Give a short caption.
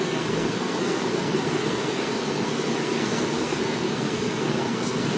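Steady low-pitched background noise at an even level throughout, with no distinct calls or sudden sounds standing out.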